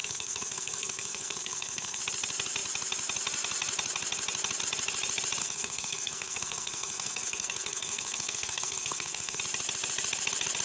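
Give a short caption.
Model steam engine running on compressed air, with a rapid, even chuffing of exhaust beats while its speed is held by a working Watt centrifugal governor.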